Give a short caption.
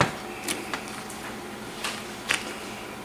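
A heavy volume of the Oxford English Dictionary being handled on its shelf, pulled out and opened.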